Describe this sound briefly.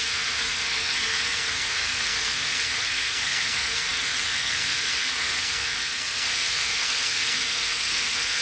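Chicken and vegetable kebabs sizzling steadily on a hot flat griddle plate over a gas burner, as the marinade fries on the plate.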